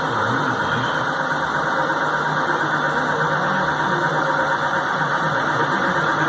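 Steady mechanical running noise with a low hum from the machinery driving a restored A-26 Invader's wing flaps as they move through their travel during a function test.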